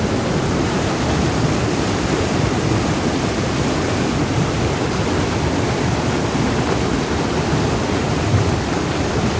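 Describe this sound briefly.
Fast mountain river rushing over rapids: a steady, dense water noise.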